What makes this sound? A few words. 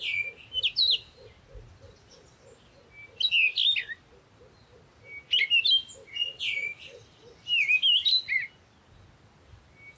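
bird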